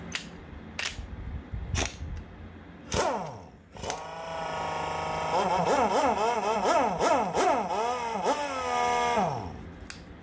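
Pneumatic impact wrench taking off a golf cart wheel's lug nuts: a short burst about three seconds in, then a longer run of about five seconds with the pitch wavering, winding down near the end. A few sharp clicks come before it.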